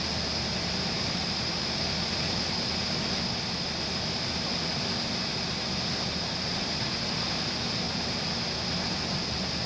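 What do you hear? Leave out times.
2003 Ford Expedition's 5.4 L V8 idling steadily under an open hood, with a steady high-pitched whine over the engine note.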